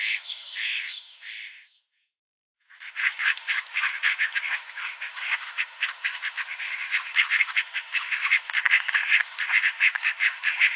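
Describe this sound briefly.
Mallards quacking in rapid runs of short calls.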